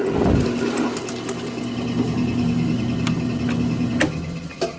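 Jet 22-inch floor drill press running with an annular cutter, the spindle humming steadily as the cutter turns free after cutting through steel plate and is raised from the hole. There are a few sharp clicks near the end, and the sound fades away at the end.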